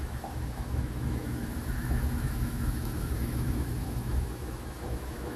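Steady low hum and whir of the small electric motors and gear drives inside several Telco motionette Christmas figures as they move.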